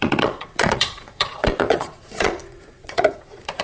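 A string of irregular sharp clicks and knocks as a replacement hood gas strut's end fitting is handled against its mounting stud while it is being clipped into place.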